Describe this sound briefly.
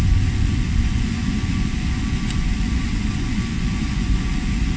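Aircraft cabin noise from a plane on the move at the airport: a steady low rumble under a thin, steady engine whine.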